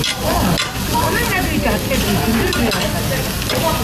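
Soy-marinated pork ribs sizzling on a charcoal tabletop grill. Metal tongs click sharply against the grate several times as the pieces are turned.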